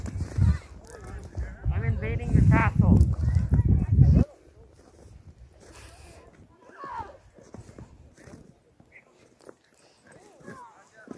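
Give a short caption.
Children's voices calling out and chattering.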